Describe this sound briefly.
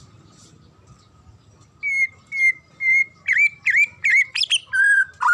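White-rumped shama (murai batu) singing.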